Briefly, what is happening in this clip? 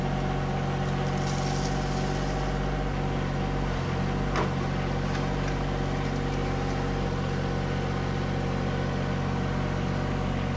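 A mini excavator's diesel engine running steadily under the operator's seat while the boom and bucket are worked.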